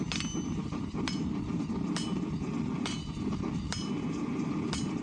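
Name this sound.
hammer on anvil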